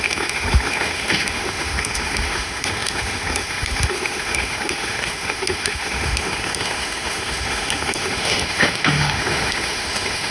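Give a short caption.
Liquid nitrogen boiling off around a plastic ice-cube tray: a quiet, steady sizzle scattered with small irregular crackles and ticks.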